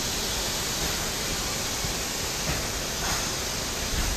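Steady rushing air noise of a gelcoat spray booth: a hose-fed spray gun laying gelcoat into a boat hull mold, along with the booth's ventilation airflow.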